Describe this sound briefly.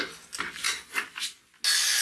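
Short bursts of scraping and clattering as tools are handled, including a disc being fitted onto an angle grinder.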